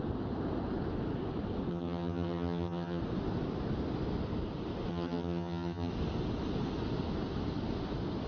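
Ocean surf breaking and washing up a sand beach in a steady wash, with wind rumbling on the microphone.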